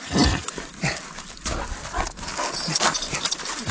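A Kangal shepherd dog being handled up close as a cloth bundle is fastened to its collar: the dog's close breathing and movement with irregular rustling and clicking of cloth and collar, and a dull thump about half a second in.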